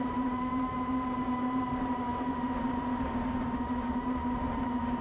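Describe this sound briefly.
ImmersionRC Vortex FPV racing quadcopter's brushless motors and propellers whining steadily, heard from the onboard camera with wind rush.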